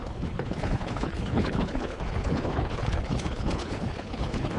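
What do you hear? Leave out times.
Mountain bike riding over a rocky trail: tyres crunching on loose stones and the bike rattling with many small knocks, under a steady rumble of wind on the microphone.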